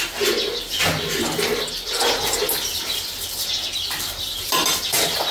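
Pigeons cooing softly in short low phrases, with two sharp knocks about four and a half seconds in.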